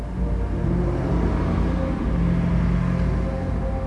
A brass band plays at a local fest or a wedding party. Its sound carries through the air through the neighbourhood.
Auenstein, Switzerland, 22 August 2009, 20:04